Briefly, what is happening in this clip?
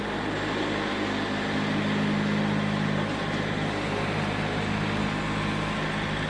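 Diesel engine of a Wood-Mizer portable sawmill running steadily, just after being started.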